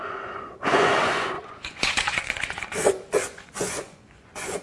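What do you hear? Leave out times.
Aerosol brake cleaner sprayed onto bare sheet metal under the car to degrease it.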